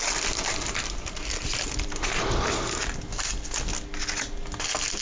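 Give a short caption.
Plastic packaging crinkling and rustling in irregular bursts as it is handled.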